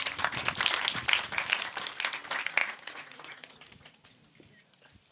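Audience applauding, loud for about three seconds and then dying away by about four seconds in.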